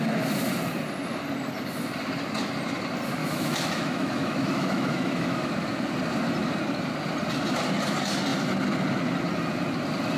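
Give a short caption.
Dual-fuel (LNG) automated side-loading garbage truck working its arm through bin pickups. The engine rises and settles with each lift cycle, under rising hydraulic whines, hisses of air and clunks as the arm grabs, lifts and dumps the wheelie bins.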